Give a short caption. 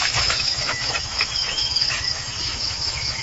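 Scattered splashes and drips of water as a motorcycle is washed by hand with a dipper and cloth, over a steady high-pitched insect buzz.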